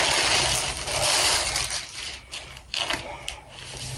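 Rustling and crinkling of record sleeves being handled as an LP is pulled out, loudest a little over a second in, then a few light clicks and taps near the end.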